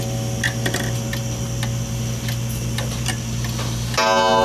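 Antique Lenzkirch Black Forest wall clock ticking faintly while its minute hand is turned up to the hour. About four seconds in, the clock strikes once, a loud ringing note that dies away slowly.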